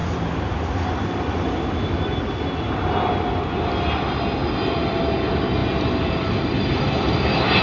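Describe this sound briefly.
Boeing 777-300ER's two GE90-115B turbofans on landing approach, passing low overhead.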